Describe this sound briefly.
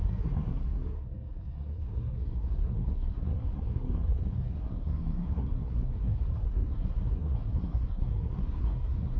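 Steady low rumble and rush of a Hayabusa bullet train running at high speed, heard from inside the passenger cabin.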